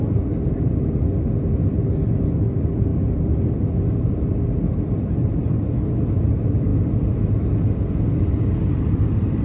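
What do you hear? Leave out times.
Airbus A319 cabin noise from a window seat over the wing on the descent to landing: a steady, low rumble of the jet engines and rushing air.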